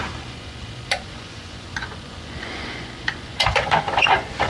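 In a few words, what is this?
fabric rustling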